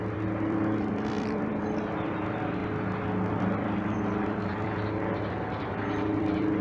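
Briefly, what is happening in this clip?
Steady droning engine hum, a low tone with overtones that wavers slightly and swells and fades a little.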